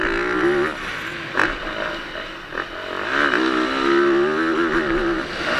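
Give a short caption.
Yamaha YZ450F's single-cylinder four-stroke engine revving hard and easing off again and again as the motocross bike is ridden, its pitch climbing and falling with the throttle.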